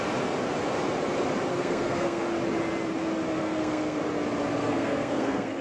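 BMW M5 E60's V10 heard from inside the cabin at very high speed: loud, steady wind and road noise with an engine tone that slowly drifts lower in pitch.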